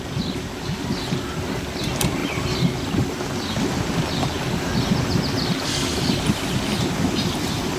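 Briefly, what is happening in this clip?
Wind buffeting the microphone over the low, steady running of an escort motorboat's engine, with faint splashing of water.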